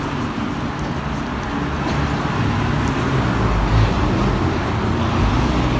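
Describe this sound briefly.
Road traffic passing on a city street.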